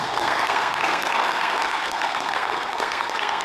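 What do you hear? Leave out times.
Small audience applauding.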